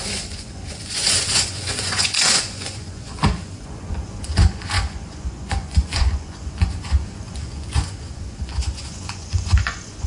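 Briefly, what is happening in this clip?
Food-prep sounds of a kabocha squash.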